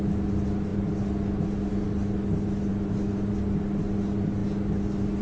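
Steady low machine hum at one constant pitch, with faint strokes of a marker writing on a whiteboard.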